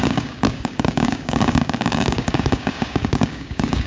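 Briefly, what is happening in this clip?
Fireworks display: a dense, continuous barrage of bangs and crackling, many shells bursting in quick succession without a break.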